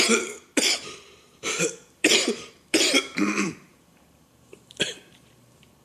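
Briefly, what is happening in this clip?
A man's coughing fit from an illness.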